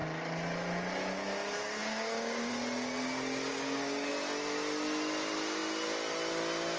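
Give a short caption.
Twin-turbocharged Infiniti G35's 3.5-litre V6 on a chassis dyno: after a few brief revs and shifts.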